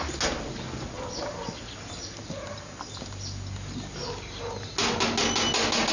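Knocking on a sheet-metal gate door: a fast run of sharp, ringing metallic raps, about six a second, starting about four and a half seconds in. A single sharp click comes earlier, under half a second in.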